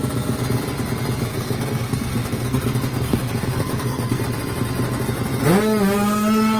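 350cc-class drag racing motorcycle engine revving hard on the start line. About five and a half seconds in, the note jumps sharply up to a steady high-pitched engine note as the bike runs flat out down the drag strip.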